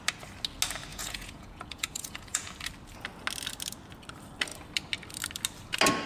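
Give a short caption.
Hand socket ratchet clicking in irregular strokes as transmission oil pan bolts are loosened.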